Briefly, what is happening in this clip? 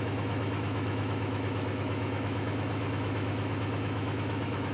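Old backhoe engine running steadily at one constant speed, with no revving.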